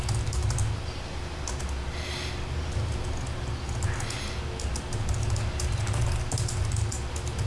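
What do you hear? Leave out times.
Typing on a computer keyboard: irregular key clicks, over a low steady hum.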